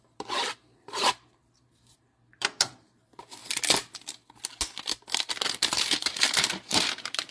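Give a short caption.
Cardboard hanger box of Topps baseball cards being torn open by hand.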